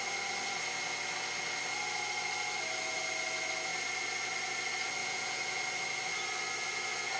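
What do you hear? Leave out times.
Sherline CNC mill machining a Delrin rod on its fourth-axis rotary table: the machine runs with a steady high whine.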